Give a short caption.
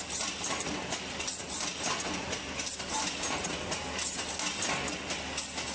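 Punching-type charcoal briquette press running, its stamping mechanism clattering with a steady stream of quick knocks over a low steady hum.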